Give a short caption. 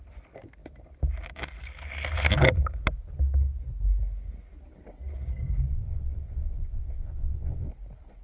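Underwater noise during a dive: uneven low rumbling of water movement.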